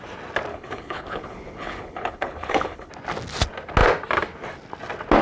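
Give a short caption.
Plastic parts of a Hasbro Slave I toy spaceship being handled and fitted together: an irregular run of small clicks and taps.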